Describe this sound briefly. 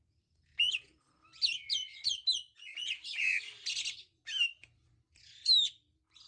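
Asian pied starling (jalak suren) singing at close range.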